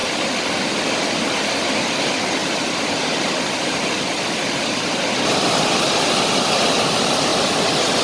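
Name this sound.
dam spillway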